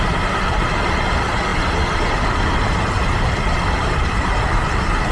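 Steady rumble of a car driving on a motorway: road and engine noise, strongest in the low range.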